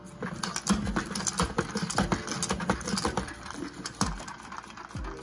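Pump-action salad spinner being pushed repeatedly to spin the water off cut komatsuna greens. Its plastic basket and mechanism make a rapid, irregular clatter of clicks over a steady hiss.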